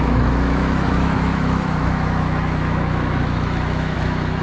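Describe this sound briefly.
Small petrol engine of a homemade motorised board running steadily at speed.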